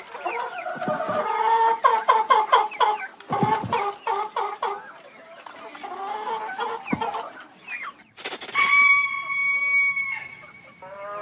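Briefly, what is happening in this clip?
Many hens clucking and squawking over one another in a hen house, the calls busy and overlapping.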